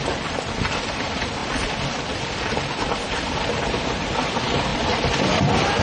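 Rockfall: loose stones and debris clattering down a steep mountain slope, a dense patter of small impacts over a steady rush of noise, growing a little louder near the end.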